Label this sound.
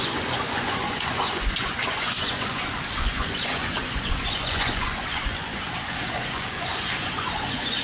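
insects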